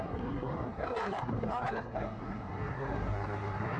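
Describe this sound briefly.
Rushing wind on a bicycle-mounted camera riding at speed among road traffic.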